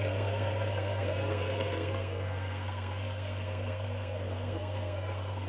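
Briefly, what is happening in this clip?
Porsche Carrera GT's V10 idling steadily just after a cold start, warming up, through a titanium exhaust with the catalytic converters kept but no muffler, only an X-pipe. It has a deep, bassy tone.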